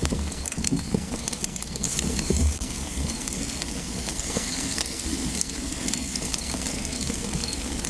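Charcoal fire flaring up under a grill rack of whole fish: a steady low rumble of flames with scattered sharp crackles.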